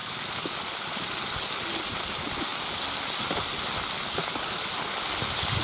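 Flour-coated chicken drumsticks deep-frying in hot oil: a steady sizzling hiss with light crackles. About five and a half seconds in, a louder, lower scraping and churning comes in as a wire skimmer lifts the pieces out of the oil.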